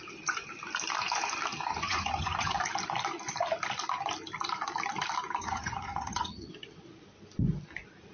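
Thick blended lemon juice pouring from a bowl into a plastic mesh strainer, splashing and trickling through into a glass bowl as the pulp is strained out. The pouring stops abruptly about six seconds in, and a single low thump follows about a second later.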